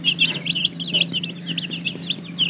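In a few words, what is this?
chicks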